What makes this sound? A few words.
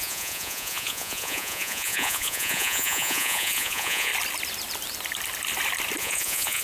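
fish splashing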